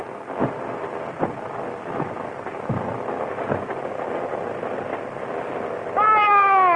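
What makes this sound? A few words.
dynamite blast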